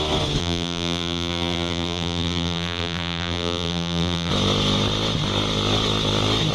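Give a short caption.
Upright solo grasstrack racing motorcycle engine at full race pace, its pitch climbing and dropping several times as the rider drives down the straights and backs off into the bends, over a steady high hiss.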